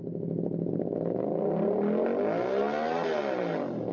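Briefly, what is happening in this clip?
Yamaha MT-07's 689 cc parallel-twin engine running through a Lextek CP8C carbon-fibre slip-on silencer, revved on the stand.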